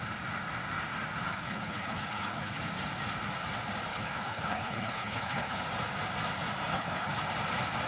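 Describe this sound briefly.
Pacific Coast Shay geared steam locomotive working upgrade with a steady, dense exhaust that grows louder as it approaches.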